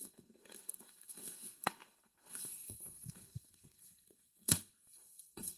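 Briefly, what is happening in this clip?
Small clicks and rustles of pliers handling a spider-wrap security tag and its cable.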